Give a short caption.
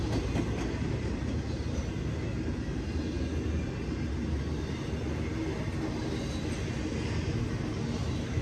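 Intermodal freight train's double-stack well cars rolling past, a steady rumble and clatter of steel wheels on rail.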